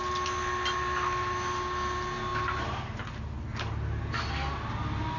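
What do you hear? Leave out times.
Water running from an outdoor tap and splashing over hands being rinsed.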